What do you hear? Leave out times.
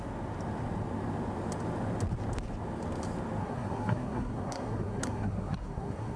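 Road and engine noise heard inside a moving car's cabin: a steady low rumble with a faint whine that slowly rises and falls, and scattered small clicks and rattles.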